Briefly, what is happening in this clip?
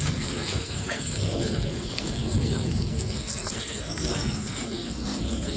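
Golden retriever puppies moving about and scuffling in loose hay, a soft steady rustle, with a few faint high chirps in the background.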